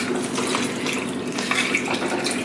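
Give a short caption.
Vegetable stock poured steadily from a plastic measuring jug into a casserole pot of chopped tomatoes and vegetables.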